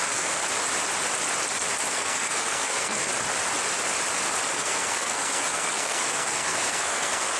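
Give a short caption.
Steady rain falling on wet gravel ground and a tarp: an even hiss, with a few louder drop taps now and then.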